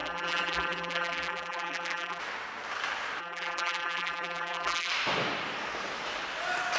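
Ice hockey play on the rink: several sharp clacks and thuds of sticks, puck and players hitting the boards and glass, over a steady hiss of skates on the ice.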